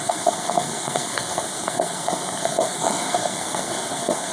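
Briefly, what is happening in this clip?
Dog nibbling and chewing at its own claws: faint, irregular little clicks and crunches.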